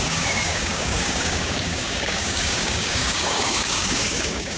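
Sea waves washing, with a louder rush of water about three seconds in. Wind rumbles on the microphone throughout.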